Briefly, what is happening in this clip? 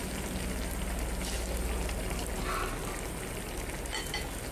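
Pot of fish broth with starfruit and scallions simmering, a steady faint bubbling hiss.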